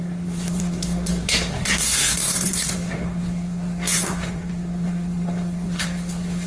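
Socket wrench clicking and metal clinking in short bursts as the rear shock mounting bolt of an electric scooter is torqued down, the longest run of clicks about one and a half seconds in.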